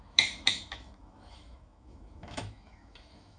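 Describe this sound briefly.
Lab equipment set down piece by piece on a tiled bench.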